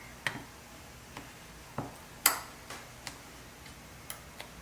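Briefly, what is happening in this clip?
Light metallic clicks and taps, scattered and irregular, as the small pressed-steel bed of a Wyandotte toy truck is handled and fitted onto its cab and chassis.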